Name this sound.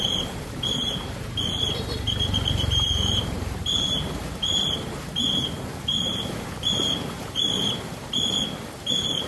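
whistle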